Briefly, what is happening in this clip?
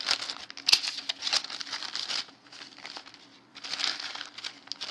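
Plastic zip-top bag crinkling and rustling as hands slip a rubber loop and a paper card into it, in two spells of dense crackle.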